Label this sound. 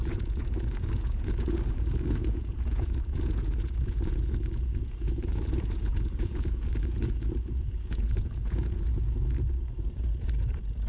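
wind noise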